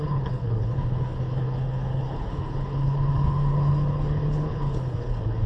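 1986 Toyota MR2's mid-mounted four-cylinder engine heard from inside the cabin while driving. Its steady note drops in pitch about half a second in and again near the end as gears are changed.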